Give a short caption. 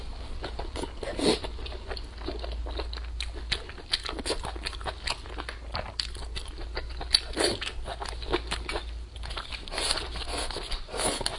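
A person chewing and biting food (pork ribs and green chili peppers) close to a clip-on microphone: a continuous run of crunches and small clicks.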